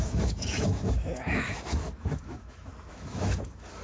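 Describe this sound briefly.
Handling noise in a car trunk: irregular rustling, bumps and scrapes as hands move the carpeted panels to reach the battery.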